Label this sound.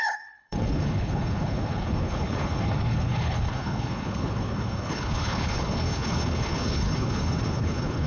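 rooster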